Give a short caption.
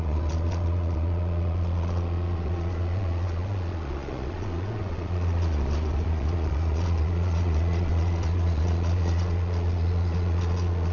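Dennis Trident double-decker bus being worked hard, heard from the upper deck while under way.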